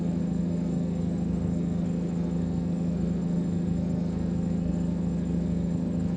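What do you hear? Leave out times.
Siemens Siwamat XS 1060 front-loading washing machine with its drum spinning at a steady speed: a loud, constant motor hum and whine that does not change.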